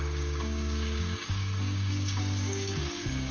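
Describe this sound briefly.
Onion-tomato masala gravy with tamarind water sizzling in oil in a cooking pot, with a steady hiss.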